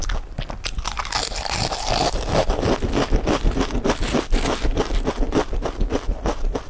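Stacked potato crisps being crunched and chewed close to the microphone: a dense run of sharp crackles, with a louder, fuller stretch about one and a half seconds in.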